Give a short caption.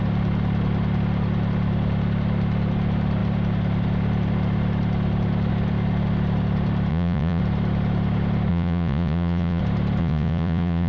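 Tractor engine running close by at a steady, unchanging speed, a constant low drone with no revving.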